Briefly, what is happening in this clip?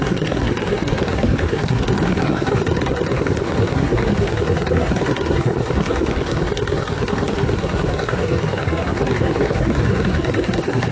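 Tractor engine running steadily as it drives across a field.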